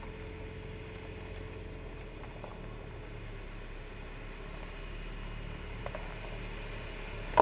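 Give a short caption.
Jeep Renegade's engine running at low speed as it crawls over rock, growing louder as it approaches.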